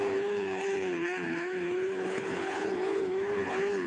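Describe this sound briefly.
Off-road racing buggy engine revving up and down again and again as it is driven hard on a grass and dirt course.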